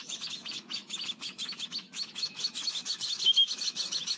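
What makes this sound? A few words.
munia chicks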